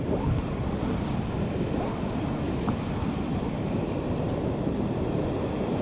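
Steady rush of ocean surf breaking and washing over the shallows, with wind rumbling on the microphone.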